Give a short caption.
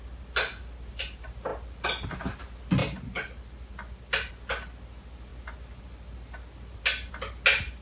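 Scattered light clicks and taps at an irregular pace.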